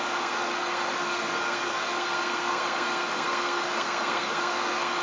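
Oil burner firing a boiler: a steady hum and rush of air from its blower motor and flame, with a few constant tones in it.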